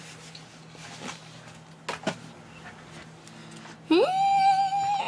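A high-pitched voiced cry about four seconds in: it glides up, then holds one steady pitch for about a second, followed by a few short voice sounds. Before it there is only a faint steady hum.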